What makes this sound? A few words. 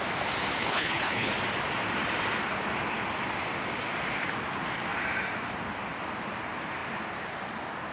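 ambient noise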